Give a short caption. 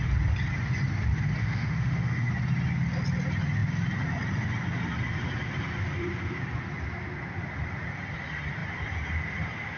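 Road traffic passing under a concrete overpass: a semi tractor-trailer pulling away and pickups and cars driving by, a steady low engine and tyre rumble. A steady high whine runs underneath.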